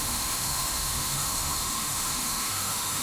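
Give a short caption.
A 1934 Wallis & Steevens Advance steam roller with steam hissing steadily from the engine.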